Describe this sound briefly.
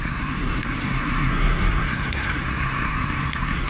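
KTM enduro motorcycle engine running while being ridden on a trail, its pitch rising and falling with the throttle several times, under a steady hiss. A few sharp knocks stand out.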